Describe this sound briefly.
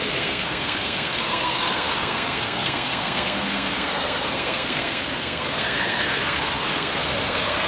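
A steady rushing hiss, like rain or falling water, with a faint murmur of voices underneath.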